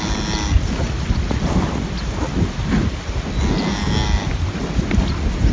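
Highland cattle mooing: two short calls about three and a half seconds apart.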